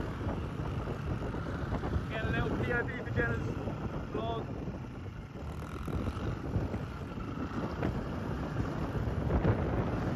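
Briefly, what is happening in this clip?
Trail motorbike engine running while riding, with heavy wind rumble on the microphone.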